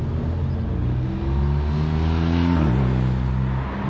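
A car drives past close by. Its engine note climbs as it comes up and drops sharply in pitch as it goes past, a little under three seconds in.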